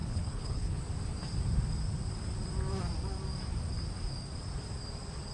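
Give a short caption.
A steady, high insect chorus, one trill pulsing rapidly, runs over the ambience of an afternoon thunderstorm.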